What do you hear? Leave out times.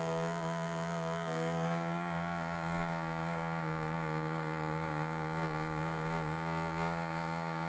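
OS Max-S .35 glow engine on a control-line model plane, running at high speed on the ground with a steady, high-pitched whine.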